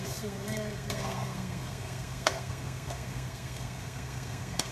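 Spatula stirring curry in a pan, knocking sharply against the pan twice, about two and a half seconds in and near the end, over a steady low hum.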